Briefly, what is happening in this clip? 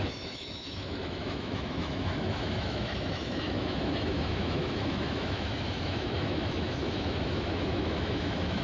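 Loaded coke hopper cars of a freight train rolling past close by: steady noise of steel wheels on rail.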